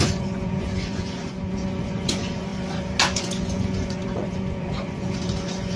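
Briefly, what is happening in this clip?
Steady hum of a fishing boat's running machinery.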